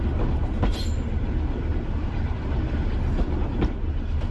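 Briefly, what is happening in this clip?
Class 205 'Thumper' diesel-electric multiple unit running along the line, its four-cylinder English Electric diesel giving a steady, deep pulsing thump, with wheels clicking over the track.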